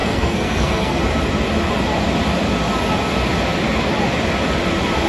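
A twin-engine widebody jet airliner taxiing, its turbofan engines at low power making a steady rumble with a faint high whine held throughout.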